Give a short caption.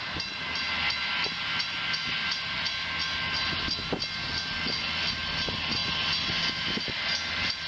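GE 80-ton diesel switcher locomotive running as it draws near, growing louder.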